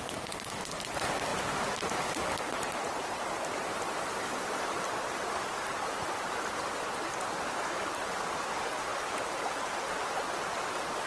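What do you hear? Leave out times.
Wood campfire crackling.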